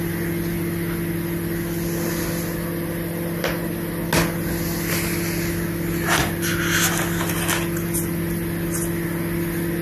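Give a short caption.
Handling noise of a cardboard phone box and its packaging.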